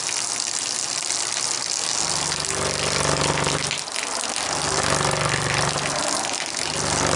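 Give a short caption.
A thin stream of water pouring from a tube past a loudspeaker driven with a 24 Hz tone, making a steady splashing hiss.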